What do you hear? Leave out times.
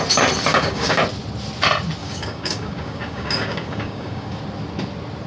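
Small metal hardware being handled: a clear plastic parts bag rustling and a steel rod clinking as it is picked up.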